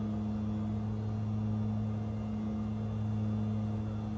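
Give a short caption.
The twin Garrett TPE331-12 turboprops of a Metro 23 heard inside its cockpit: a loud, steady low propeller drone.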